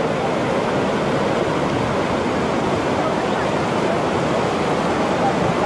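Whitewater rapids rushing steadily, a constant churning roar of fast water.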